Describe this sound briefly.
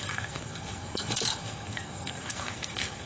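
Water trickling and pouring in a metal cooking pot.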